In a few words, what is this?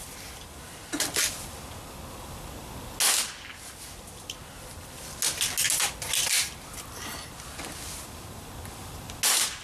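air rifle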